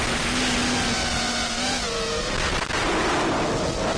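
Armattan F1-4B racing quadcopter's motors and propellers whining, with wind rushing over the onboard camera's microphone. The whine's pitch rises and falls with the throttle and drops about two seconds in.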